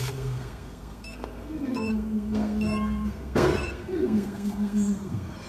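Handling of a multimeter test lead being pushed into a glow plug wiring connector: scattered light clicks and rustles. A low steady hum is held twice for a second or so, about one and a half seconds in and again near the end.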